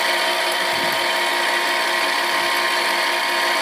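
Steady machine hum made up of several constant tones over a low hiss.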